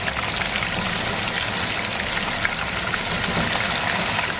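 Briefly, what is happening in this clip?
Floured cod fillets deep-frying in very hot canola oil at about 400 degrees, the oil sizzling and crackling steadily.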